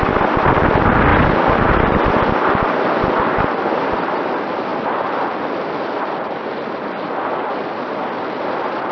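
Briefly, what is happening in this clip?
Air rushing over the onboard camera's microphone on a Mini Talon RC plane in flight, with the brushless electric motor's faint steady whine underneath.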